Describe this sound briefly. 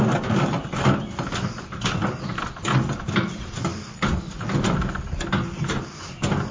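Rustling, bumping and irregular knocks of a handheld action camera being moved about outdoors, over a low rumble of wind on the microphone.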